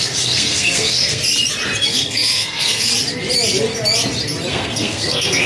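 A cage full of Loper-series domestic canaries giving scattered short chirps, over a low murmur of voices.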